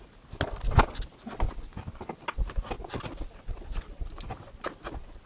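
Irregular knocks, clicks and clatter of an aluminium e-bike battery case and its parts being handled on a workbench, with one sharper knock about a second in.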